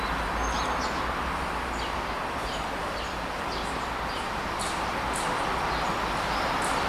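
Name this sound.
bird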